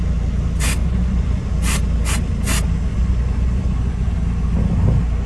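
Car engine idling with a steady low rumble, over which a spray bottle gives four short spritzes, one about half a second in and three close together around two to two and a half seconds in.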